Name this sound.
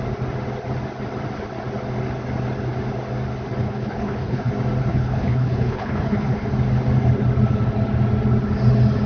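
crane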